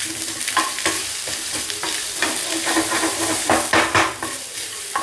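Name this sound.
stirring pan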